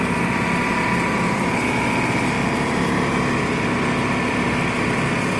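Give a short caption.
Garden hose spraying a stream of water onto shrubs, under a steady motor-like drone with a constant whine that holds unchanged throughout.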